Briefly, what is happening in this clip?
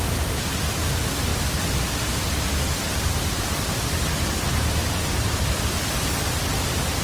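Loud, steady rush of Niagara's Horseshoe Falls pouring past a tunnel portal directly behind the falling water.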